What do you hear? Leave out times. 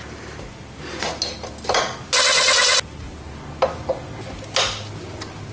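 Metal clicks and clinks of an aftermarket motorcycle footpeg, its spring and pivot pin being worked into the footpeg bracket by hand.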